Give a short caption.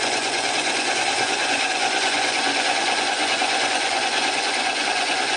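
Sieg SX2P mini mill spindle running up and a 16 mm end mill taking a light 7-thou finishing cut across the port face of a steam engine cylinder casting at 600 RPM: a steady whine of motor and gears mixed with the cutter's grinding noise.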